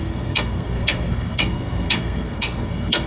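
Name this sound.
clock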